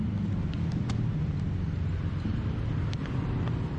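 Steady low rumble of road traffic passing close by, with a few light clicks scattered through it.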